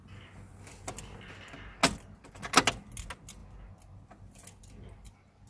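A car key ring jangling, with a few sharp clicks as the key is turned in a Volkswagen Golf Mk5's ignition; the two loudest come about one and a half and two and a half seconds in. No starter cranking follows: the car is dead at the key, a fault the uploader traces to the left-hand relay under the steering wheel.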